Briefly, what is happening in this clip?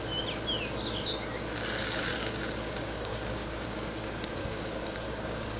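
Hamburger patties sizzling on the hot steel plate of a small charcoal grill, a steady hiss with faint crackles.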